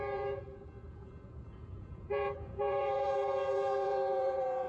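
Metrolink commuter locomotive's air horn sounding a chord of several tones as it approaches a grade crossing. The end of one long blast stops about half a second in, then comes a short blast a little after two seconds in and a long blast just under a second later, its pitch sagging slightly toward the end. This is the standard crossing signal, long, long, short, long.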